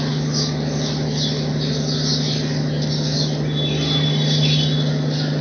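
A bird chirping over and over, short falling calls about twice a second, over a steady low hum.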